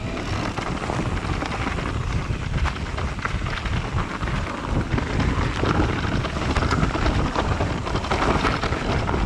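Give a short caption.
Mountain bike descending a dirt singletrack: wind buffeting the microphone over steady tyre rumble and the bike's rattling.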